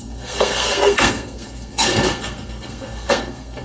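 Oven being loaded and shut: metal clatter of the rack and dishes, with a sharp clunk about a second in as the oven door closes, then a few lighter knocks.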